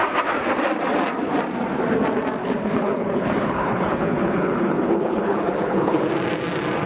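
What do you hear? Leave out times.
MiG-29 fighter's twin jet engines running loud as it flies overhead: a steady rush of jet noise with crackling throughout.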